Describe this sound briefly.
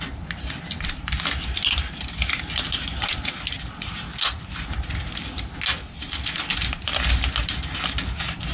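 Small metal parts being handled and fitted by hand.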